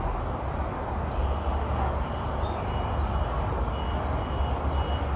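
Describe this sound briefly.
Outdoor ambience: a steady low rumble of distant traffic.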